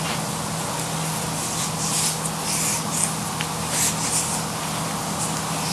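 Soft, irregular rubbing and brushing strokes of hands massaging a foot, each lasting a fraction of a second, over a steady low hum.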